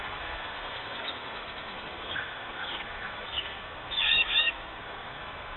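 Animal calls: a few faint whistled notes sliding downward in pitch, then a louder, brief two-note call about four seconds in.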